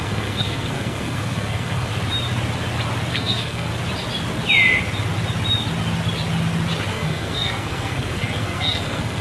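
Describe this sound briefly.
Outdoor ambience of small birds chirping in short repeated notes over a low steady hum.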